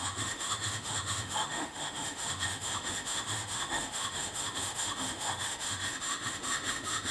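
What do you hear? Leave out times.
A steel plane blade forged from truck leaf spring is honed with quick back-and-forth strokes on a diamond sharpening plate: a steady rhythmic scraping rasp.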